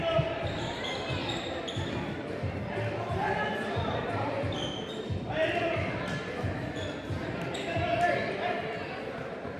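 Futsal game in a reverberant gymnasium: unintelligible voices of players and spectators calling out, with the ball thudding against the wooden floor and feet several times.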